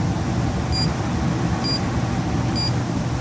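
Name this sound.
air conditioner remote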